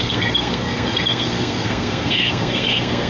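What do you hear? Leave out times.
Wildlife chorus of many short, high chirps and quick trills, scattered irregularly, over a steady low hum.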